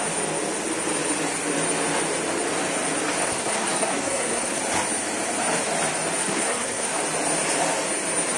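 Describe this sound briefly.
Samsung SC52U6 700-watt bagless cyclone canister vacuum cleaner running at full power: a steady high motor whine over rushing air as the nozzle works over floor tiles and a chenille bath mat.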